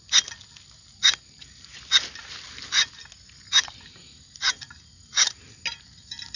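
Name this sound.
tapping knife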